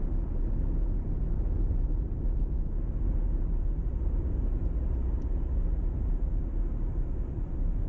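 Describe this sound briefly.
A car driving along a road: a steady low rumble of engine and tyre noise.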